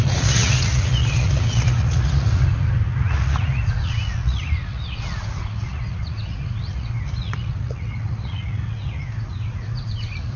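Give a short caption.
Small birds chirping, many short quick chirps scattered throughout, over a steady low hum.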